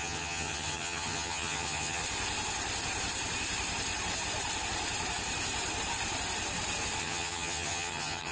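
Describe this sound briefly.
Engine-driven sawmill band saw running steadily while a palm log is fed through the blade, the engine thrumming with an even low pulse.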